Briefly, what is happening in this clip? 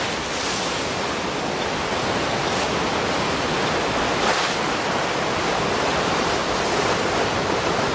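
Tsunami surge of seawater pouring over a seawall and across a road: a steady, loud rush of churning water.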